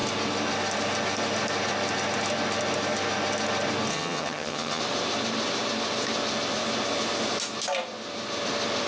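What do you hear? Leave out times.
Metal lathe running steadily with a twist drill in the tailstock chuck cutting into a spinning steel bar, motor and gearing giving a steady whine.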